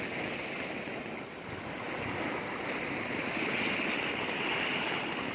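Shallow water washing and trickling gently and steadily, briefly louder near the end.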